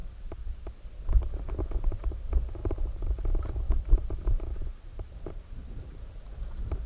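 Mountain bike rolling fast down a rocky dirt singletrack: a constant low rumble of tyres on dirt, with frequent quick knocks and clicks as the bike rattles over rocks and ruts. The sound is muffled, as recorded by a defective GoPro.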